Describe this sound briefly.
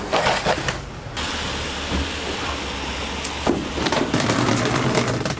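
Hard plastic knocks and clatter as stacked plastic cooler boxes and stacks of plastic stools are handled, lifted and set down. There are a few sharp bangs.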